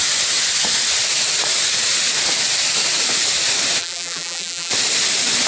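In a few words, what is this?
stream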